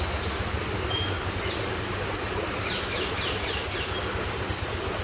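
Fledgling cinereous tit calling: a few short high chirps, then a quick run of falling notes and thin high whistles in the second half, over a steady low rumble.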